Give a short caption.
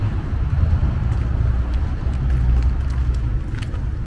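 City street traffic.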